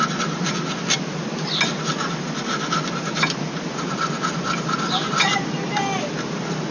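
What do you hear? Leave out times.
A hand tool scraping back and forth on the pad sliding surfaces of a Rover 75's front brake caliper carrier, cleaning off rust and grime. The strokes are rapid and come in short runs with pauses between.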